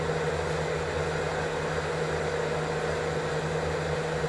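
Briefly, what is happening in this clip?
Steady low hum of background room noise.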